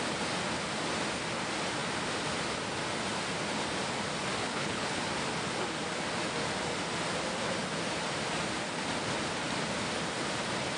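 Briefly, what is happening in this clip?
Creek whitewater rushing down a rocky cascade between boulders: a loud, steady rush of water noise.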